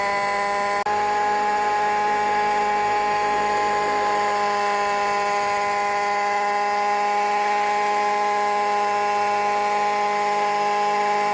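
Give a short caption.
Small engine of a camera-carrying model helicopter running at steady speed, a loud, even whining drone.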